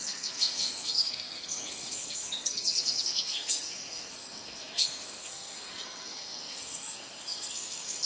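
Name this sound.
waterfall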